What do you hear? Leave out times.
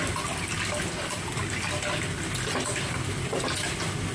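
Coconut milk being stirred in a pan with a slotted spatula: soft liquid sloshing and dripping, with scattered light taps of the spatula against the pan, over a low steady hum.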